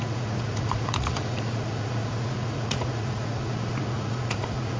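A handful of separate keystrokes on a computer keyboard, the loudest about three seconds in, over a steady low hum.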